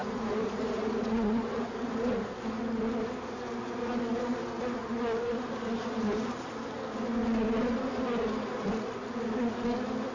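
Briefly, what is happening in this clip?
Many honey bees buzzing at a hive: a steady, dense hum whose pitch wavers slightly, with no break.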